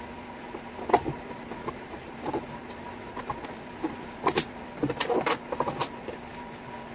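Wooden jigsaw puzzle pieces clicking and tapping against each other and the table as they are picked up and fitted in. The clicks are faint and irregular, busiest in the second half, over a faint steady hum.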